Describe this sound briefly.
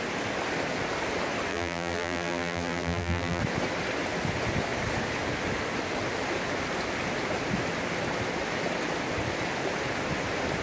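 Steady rushing noise of running water, even and unbroken.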